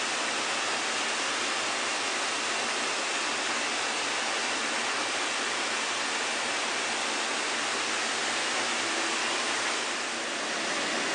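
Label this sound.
running water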